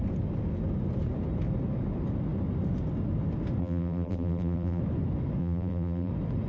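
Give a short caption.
Airliner cabin noise during the takeoff roll and lift-off: the jet engines at takeoff thrust give a loud, steady low rumble with a faint steady whine.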